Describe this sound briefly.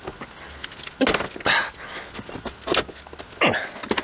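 Metal clanks and rattles from a rusty fireplace screen being worked on: the chain-mesh curtain jingles and a steel punch knocks against a rivet in its bracket.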